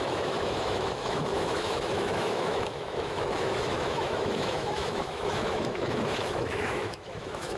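Rushing whitewater of a river rapid around an inflatable raft, a steady loud hiss of churning water, with wind buffeting the microphone.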